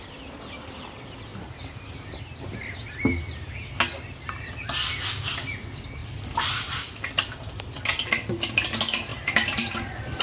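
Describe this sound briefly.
Small birds chirping and twittering, with many short high chirps.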